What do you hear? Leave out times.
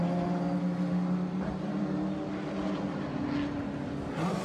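Race car engines at full throttle passing along a straight, their note rising in pitch through each gear and dropping sharply at each gear change, with more than one car heard at once.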